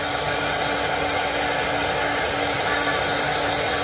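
Woodworking CNC router's high-speed spindles running while a cutter carves a wooden post turning on the 4-axis rotary attachment: a steady whirring hiss with a faint pulse about twice a second.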